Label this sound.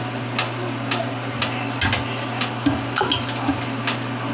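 spatula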